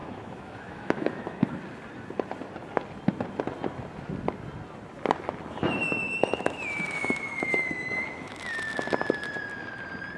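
Distant fireworks display: scattered pops and bangs at irregular intervals. From about five and a half seconds in, a high whistling tone joins and slides down in pitch in steps to the end.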